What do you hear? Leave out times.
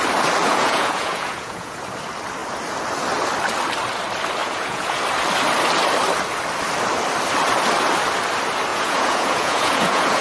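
Surf washing on a shallow beach with wind on the microphone.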